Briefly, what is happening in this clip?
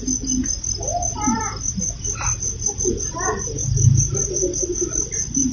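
Crickets chirping in a steady, high-pitched, evenly pulsing trill.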